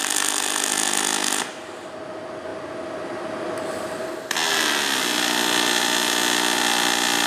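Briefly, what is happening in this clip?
Aluminum MIG welding arc from a Lincoln Power Wave S350 running in AC mode, 4043 wire in straight argon: a loud, steady hiss over an even pitched hum.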